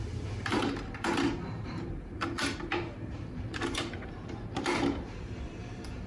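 Sony TC-RX300 cassette deck being stopped and its cassette ejected and removed: a series of about seven sharp mechanical clicks and clunks from the transport, the cassette door and the cassette being handled.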